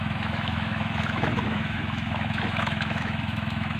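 Engine running steadily on a wooden outrigger fishing boat, an even low throb that holds without change.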